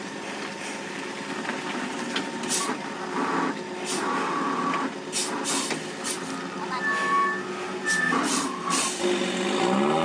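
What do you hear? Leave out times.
Heavy log truck manoeuvring: a string of short air hisses typical of truck air brakes, and a few brief beeping tones.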